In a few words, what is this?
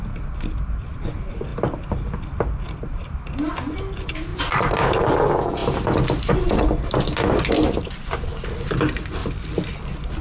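switch housing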